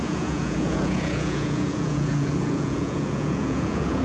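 A steady motor drone with low humming tones under a loud even hiss, holding level throughout.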